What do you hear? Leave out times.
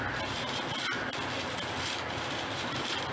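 A bundle of dry coconut leaf ribs and cord rustling and scraping as the cord is pulled tight and wound around the head of a handmade broom. It comes as a run of short, irregular rubs and crackles.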